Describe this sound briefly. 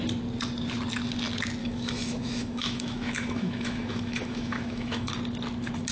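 Two people chewing and biting into crisp fried crab balls with a panko crust: soft mouth sounds with scattered sharp crunches and clicks. A faint steady low hum runs underneath.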